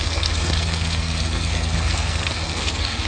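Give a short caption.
Small garden pond waterfall: water trickling and pouring steadily over stacked rocks into the pond.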